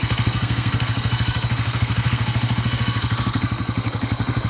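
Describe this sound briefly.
Motorcycle engine running steadily while riding along, with a constant low drone.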